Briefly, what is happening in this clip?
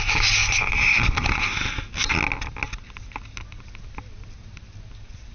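Electric train braking into a station, heard from inside the car.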